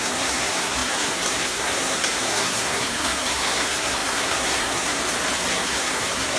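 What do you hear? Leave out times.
Steady, even hiss of noise with a faint crackle through it.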